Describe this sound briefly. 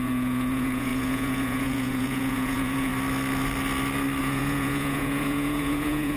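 Moto3 racing motorcycle engine heard onboard, held at high revs under load with a steady pitch that creeps slowly upward.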